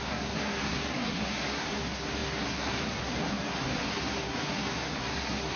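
Assault air bike's fan spinning steadily under continuous pedalling, an even rush of air.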